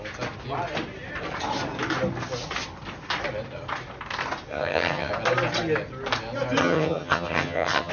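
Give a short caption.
Several people's voices talking and calling over one another, indistinct, with scattered sharp clicks.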